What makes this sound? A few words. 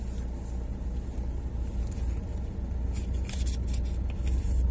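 dump truck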